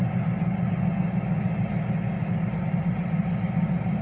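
Steady low engine hum heard from inside a car cabin.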